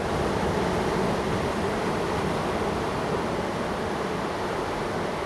General Rock, Lüdao Township - Waves
Waves, On the coast
Zoom H2n MS +XY